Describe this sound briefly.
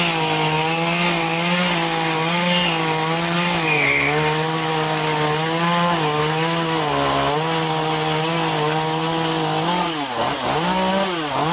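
Small two-stroke top-handle chainsaw, an Echo 2511, running at high revs while carving into a log. The engine note wavers and dips as the chain bites into the wood.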